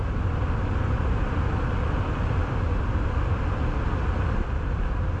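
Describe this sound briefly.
Wind rushing over a helmet-mounted action camera's microphone, with mountain bike tyres running on tarmac, as the bike goes fast down a country lane: a loud, steady rush with deep buffeting underneath.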